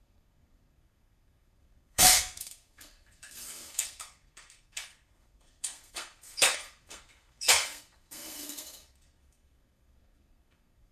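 Crosman M4-177 multi-pump air rifle firing once about two seconds in, a single sharp crack. A run of mechanical clicks, clacks and short pumping strokes follows as the rifle is pumped and reloaded for the next shot.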